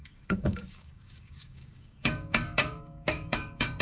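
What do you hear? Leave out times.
Hand tools clinking on metal and a ratchet clicking in quick runs while the bolts of a car's front brake caliper bracket are tightened.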